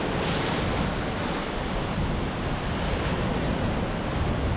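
Sea surf washing up the beach: waves breaking and foamy water rushing over the shore in a steady wash, with wind rumbling on the microphone.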